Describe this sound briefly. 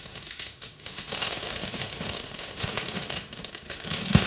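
Clear plastic bags crinkling and rustling as plastic model-kit sprues are handled inside them.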